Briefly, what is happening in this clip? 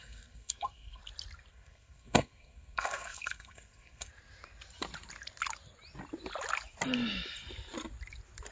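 Feet sloshing through shallow pond water.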